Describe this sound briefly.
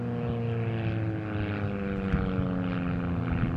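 Propeller engine of a Silence Twister aerobatic plane flying a display.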